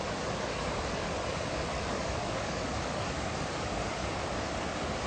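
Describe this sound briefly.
River water rushing and splashing over and between a row of stepping stones, a steady, unbroken rush.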